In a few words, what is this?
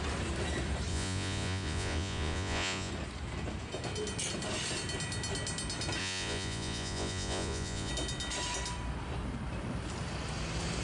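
train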